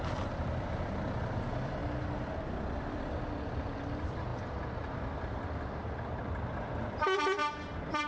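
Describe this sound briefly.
Heavy truck engines running as lorries pull away, with a truck horn sounding.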